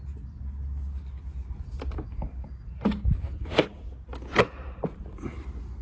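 Hand-fitted parts of a Yardforce LM C38 reel mower's wheel assembly clicking and knocking during reassembly: a handful of short, sharp knocks between about two and five seconds in, the loudest near four and a half seconds, over a low steady rumble.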